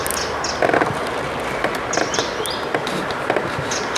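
Short, high bird chirps over a quiet steady outdoor background, with a few sharp clicks scattered through, the clearest about a second in.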